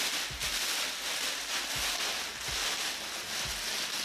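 Clear plastic wrapping rustling and crinkling steadily as it is pulled off an electric skateboard, with a few soft low bumps from handling the board.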